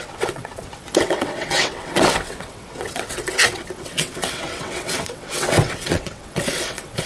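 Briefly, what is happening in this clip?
Irregular clicks, taps and rustles of objects being handled at close range.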